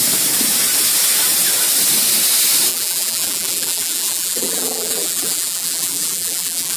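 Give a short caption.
BR Standard Class 9F 2-10-0 steam locomotive moving slowly past at close range, letting off a loud, steady hiss of steam that swells as the engine draws level.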